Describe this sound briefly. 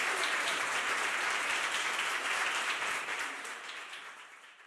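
Audience applauding.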